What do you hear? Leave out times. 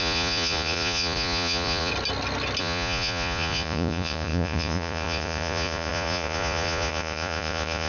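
Massey-Ferguson MF 85 tractor engine running at a steady idle.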